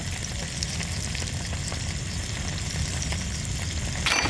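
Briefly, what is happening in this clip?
Salted fish frying in hot oil in a small pan on a portable gas stove: a steady sizzle.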